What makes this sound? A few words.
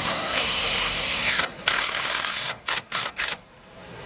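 tractor engine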